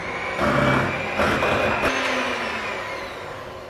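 Electric hand mixer running, its beaters whisking whipped cream and cream cheese together in a glass bowl. A steady motor whine that gets gradually quieter over the second half.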